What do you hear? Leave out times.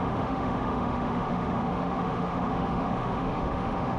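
Metra bilevel commuter train standing at the platform with its equipment running.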